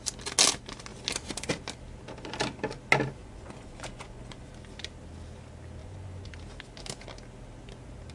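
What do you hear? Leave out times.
Clear plastic packaging crinkling and crackling as it is handled.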